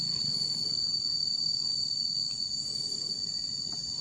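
Insects trilling steadily in one high, unbroken tone, with a brief rustle near the end.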